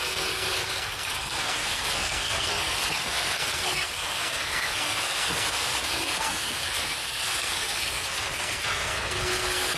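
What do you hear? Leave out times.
Loaded open coal wagons rolling slowly past, their steel wheels clattering over rail joints, with a steady rumble and a few short squeals.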